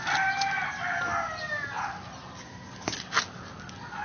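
A rooster crowing once, one long call of about two seconds, followed a second or so later by two sharp knocks.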